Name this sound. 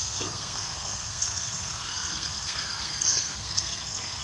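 birds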